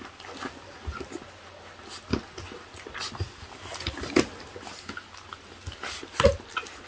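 Several puppies chewing and tearing at a raw duck carcass: faint, scattered wet chewing with small clicks of teeth on meat and bone.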